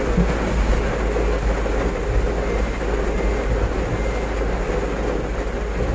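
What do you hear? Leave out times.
Truck's diesel engine running steadily, heard from inside the cab, with a deep low hum.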